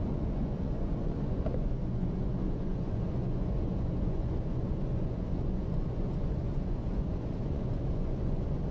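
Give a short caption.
Honda Civic Type R's 320 hp turbocharged 2.0-litre four-cylinder under full-throttle acceleration at high speed, heard from inside the cabin. The engine note climbs slowly and drops back at upshifts into fifth and sixth gear.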